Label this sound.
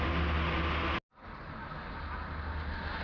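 road traffic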